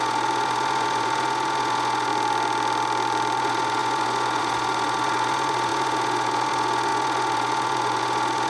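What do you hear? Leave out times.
Film projector running: a steady mechanical whir with a constant high-pitched tone.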